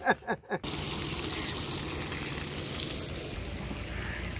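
A few short bursts of a man's voice, then a steady rushing noise with a faint low engine hum.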